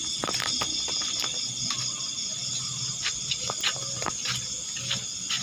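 Night insect chorus of crickets, a steady high-pitched trilling, with a few scattered sharp clicks and knocks from footsteps and handling. The loudest knocks come about half a second in and again past four seconds.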